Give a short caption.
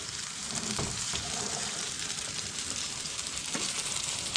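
Food sizzling as it fries in a pan.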